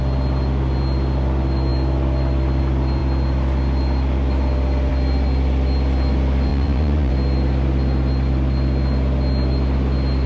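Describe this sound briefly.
A steady, unchanging low engine drone.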